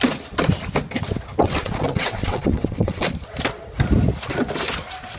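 Lithuanian hound puppy biting and shaking a white plastic bag on grass: a rapid, irregular run of plastic crinkling and rustling, with knocks as it tugs at it.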